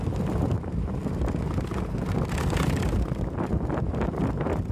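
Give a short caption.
A small vehicle engine running steadily at low speed while moving along a road, with wind rushing over the microphone.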